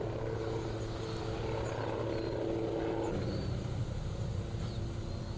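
Kilauea fissure lava fountain roaring: a steady low rumble with humming tones running through it, the tones changing abruptly about three seconds in.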